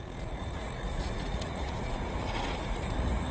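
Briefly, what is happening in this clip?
Electric bike with a BionX PL 350 direct-drive rear hub motor accelerating from a stop on throttle: a steady rush of wind and road noise that grows gradually louder as it picks up speed.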